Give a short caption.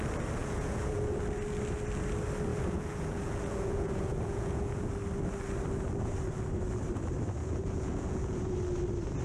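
Motorcycle engine running at highway speed under heavy wind rush on a helmet-mounted microphone. The engine note sags slowly.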